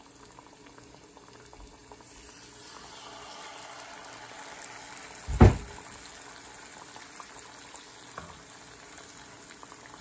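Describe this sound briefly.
Mung kavum deep-frying in hot coconut oil in a pan.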